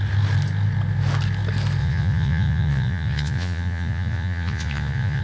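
A steady low hum with a few faint clicks around the middle.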